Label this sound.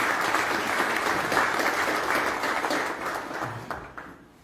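applause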